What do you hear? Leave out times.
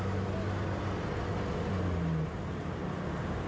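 Engine of a rice harvesting machine running steadily in the field, a low drone.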